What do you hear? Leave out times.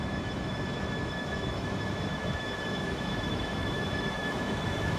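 Toreiyu Tsubasa shinkansen train (E3 series 700) pulling out of the station and rolling slowly along the platform. It makes a steady low rumble that slowly grows louder as the cars pass.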